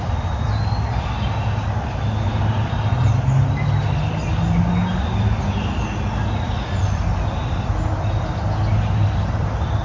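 Outdoor ambience: a steady low rumble with faint bird chirps above it. A low tone rises briefly about three to five seconds in.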